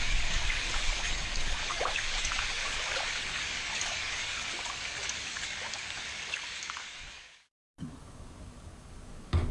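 A trickling, dripping water-like sound from a film trailer's soundtrack, fading out gradually and cutting to silence about seven and a half seconds in. After that there is faint room tone and a single click near the end.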